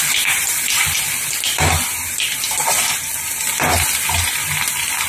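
Battered potato fingers deep-frying in hot oil in a kadai, sizzling steadily, while a metal slotted spoon turns them over and knocks against the pan several times, loudest about one and a half seconds in.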